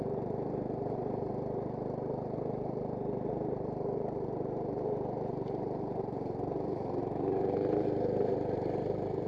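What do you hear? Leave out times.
Petrol walk-behind rotary lawn mower with a Briggs & Stratton single-cylinder four-stroke engine, running steadily under load while cutting grass.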